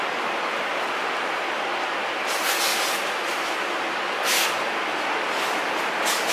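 Steady background hiss, with several short swishes starting a few seconds in: bare feet sliding on practice mats and cotton practice uniforms rustling as two aikido partners stand up from a bow and move into a throw.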